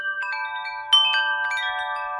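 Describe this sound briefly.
Chimes ringing.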